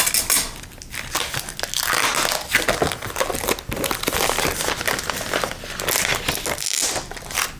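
Cardboard and packing tape being cut with a box cutter and pulled apart by hand: irregular crinkling, scraping and tearing with scattered clicks, louder about two seconds in and again near the end.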